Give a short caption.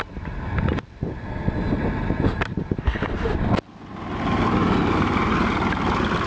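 Choppy, gusty noise on the microphone.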